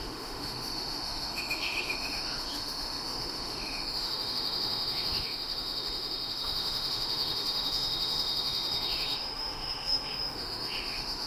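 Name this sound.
canary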